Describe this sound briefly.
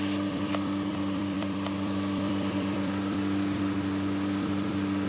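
Vehicle engine idling at a steady, unchanging pitch.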